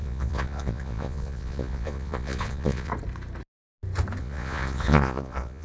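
A boat's engine running with a steady low hum, under scattered clicks and knocks of fishing gear being handled on deck. The sound cuts out completely for a moment about two-thirds through.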